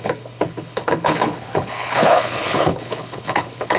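Hand screwdriver working a screw into a CD player's sheet-metal chassis: a string of small clicks and knocks of metal being handled, with a scraping rasp lasting about a second near the middle.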